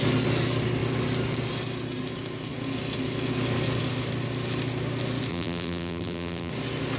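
Stick (shielded metal arc) welding: the electrode's arc crackling and sizzling steadily as a bead is run over a crack in a truck's differential housing.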